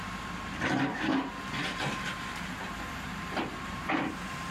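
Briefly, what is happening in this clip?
Backhoe loader's diesel engine running steadily under a constant high whine while the backhoe arm digs.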